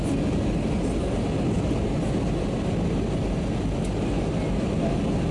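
Steady, low, even rush of an Airbus A320's jet engines and airflow, heard from inside the passenger cabin during the descent on approach.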